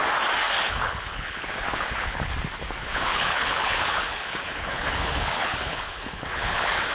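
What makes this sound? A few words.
skiing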